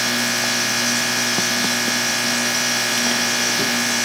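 Low steady electrical hum, mains-type, with a few faint clicks.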